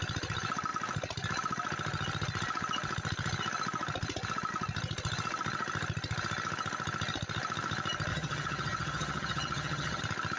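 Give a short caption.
Small single-cylinder diesel engine running steadily with rapid even firing pulses, belt-driving an irrigation water pump while the pump is being primed.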